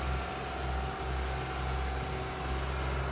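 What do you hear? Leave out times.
Diesel engines of a Fiat 480 and a Fiat 640 tractor running hard under heavy load, dragging a loaded sugarcane trolley stuck in mud.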